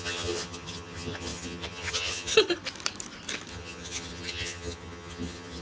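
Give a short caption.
Plastic candy-bar wrappers crinkling and tearing as they are ripped open by hand and with teeth.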